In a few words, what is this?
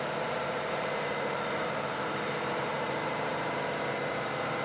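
tractor engine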